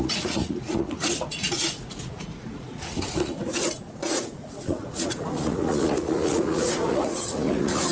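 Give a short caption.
Metal spatula scraping and clanking on a flat griddle while scallion pancakes cook, in many short repeated strokes.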